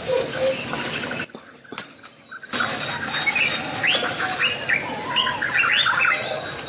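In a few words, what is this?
birds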